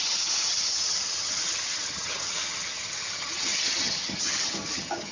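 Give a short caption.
Water poured into a hot pan of oil-fried masala with brinjal, onion and tomato, sizzling loudly at once and slowly dying down.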